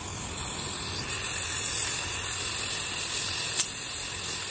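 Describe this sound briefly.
LPG gas torch flame giving a steady high hiss with frequent sharp crackles as an aluminum filler rod is melted into the weld bead.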